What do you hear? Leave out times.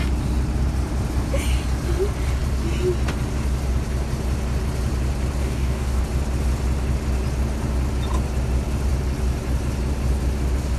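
Semi truck's diesel engine idling steadily, a low even hum.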